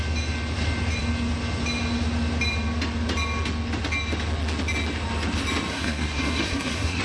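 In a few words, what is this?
freight train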